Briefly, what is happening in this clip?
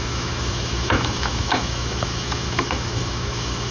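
A few faint, sharp clicks.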